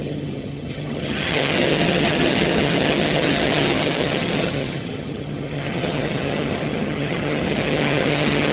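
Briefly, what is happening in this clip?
Ocean surf: waves breaking and washing in.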